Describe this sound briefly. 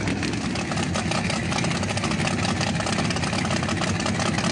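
A drag race car's engine at full throttle in a tyre-smoking burnout.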